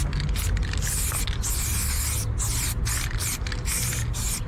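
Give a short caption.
Aerosol spray paint can spraying onto a wall, hissing in many short bursts that start and stop with brief gaps between them, over a steady low rumble.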